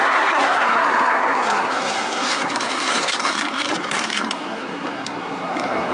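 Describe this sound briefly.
Road noise from inside a moving vehicle.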